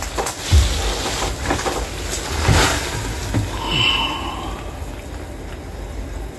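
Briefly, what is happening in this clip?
A frying pan being handled and moved on an electric stovetop: a few dull thumps.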